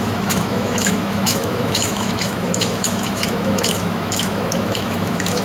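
Close-up eating sounds: chewing a mouthful of rice and chicken curry, with frequent short, sharp mouth clicks, a few per second, over a steady low hum.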